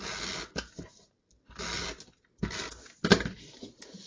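Tape runner drawn across the back of a cardstock panel in three short strokes, each a brief hiss, with a sharp click a little over three seconds in.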